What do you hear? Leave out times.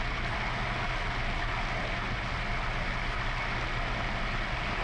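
Shower running.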